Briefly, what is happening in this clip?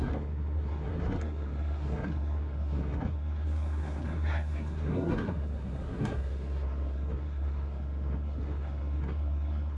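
Small Tohatsu 9.9 outboard motor running steadily at speed, pushing a light plastic boat through choppy sea, with wind and water noise; its pitch shifts a couple of times.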